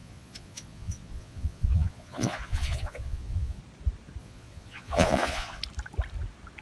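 A hooked smallmouth bass splashing at the water's surface twice: a shorter splash about two and a half seconds in and a louder one about five seconds in.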